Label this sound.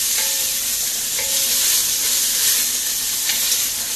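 frying food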